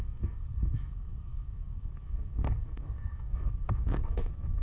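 Loud rumbling noise on the microphone, with scattered knocks and clicks.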